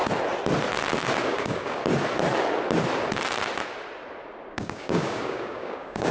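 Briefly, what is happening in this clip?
A firework cake firing aerial shots into the night sky.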